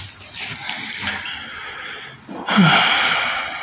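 Small 1000 kV brushless electric motor spinning a 9x5 propeller: a whirring whine with rushing air, throttled up sharply about two-thirds of the way in and then fading as it spins down.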